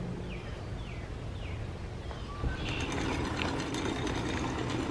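A bird calls a few short, falling notes over a low hum. About two and a half seconds in this gives way to a bicycle riding along a paved trail: a steady rolling rumble with frequent small rattles and ticks.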